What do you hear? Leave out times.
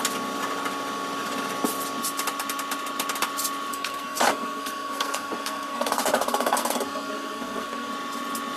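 Hand-held glue-tab dent puller being worked on an aluminium bonnet.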